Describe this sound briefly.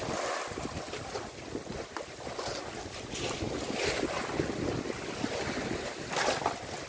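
Wind buffeting the microphone over the wash of sea water around a wooden outrigger fishing boat. Occasional sharp knocks come from fish and plastic basins being handled on the deck.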